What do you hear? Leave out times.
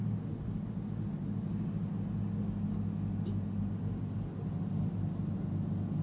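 Steady low road and engine hum heard from inside a vehicle moving at speed.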